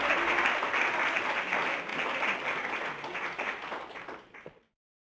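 A congregation applauding, the clapping fading away and cutting off to silence about four and a half seconds in.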